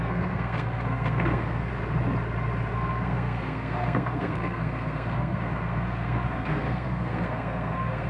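SDLG crawler excavator's diesel engine running steadily under load while its boom and bucket work in wet mud, with a few knocks about 1.2 and 3.5 seconds in. The machine is stuck in the mud and is working to pull itself out.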